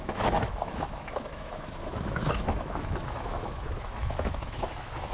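Force Gurkha's diesel engine pulling at low speed as it crawls over loose rocks, with tyres crunching and stones crackling under them. A low rumble of wind buffets the microphone throughout.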